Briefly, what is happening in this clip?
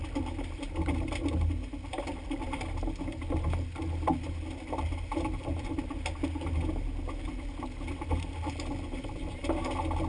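Boat at sea with an engine running under a steady rumble of wind and water, and a few sharp knocks.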